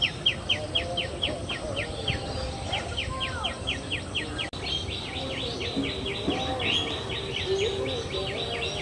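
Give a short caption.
Pond-side outdoor ambience.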